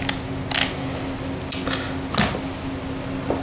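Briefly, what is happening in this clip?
Computer keyboard keystrokes and clicks, sparse and irregular.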